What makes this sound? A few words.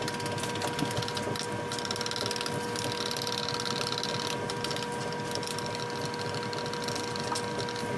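stir stick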